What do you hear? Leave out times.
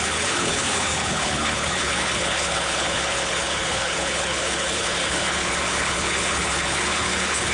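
Jeep's Willys F-head four-cylinder engine running steadily, driving a Jack & Heintz G32 DC aircraft generator through the transfer-case power take-off, with the generator spinning.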